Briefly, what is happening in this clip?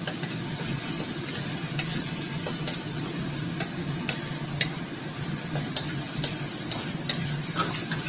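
Chili spice paste sizzling in a metal wok while a wooden spatula stirs it, with frequent irregular clicks and scrapes of the spatula against the pan. The paste is being stir-fried until cooked.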